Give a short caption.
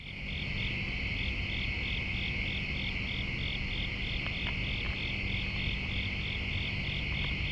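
Night chorus of crickets: steady, evenly pulsed high chirping over a faint low hum.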